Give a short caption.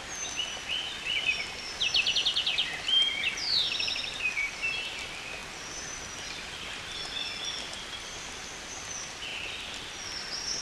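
Several birds chirping and trilling on and off, with short high calls and quick rattling trills over a faint steady hiss.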